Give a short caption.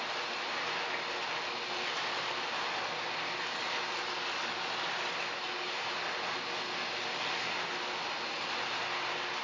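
Steady industrial noise of a steel foundry while molten steel pours from a teapot-spout ladle into moulds: an even rushing noise with a faint steady hum running through it.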